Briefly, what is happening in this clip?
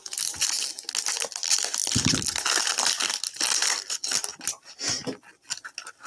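Foil trading-card pack wrappers being torn open and crinkled, in two long crackling bouts, with scattered light ticks and taps from handling the packs and cards between them.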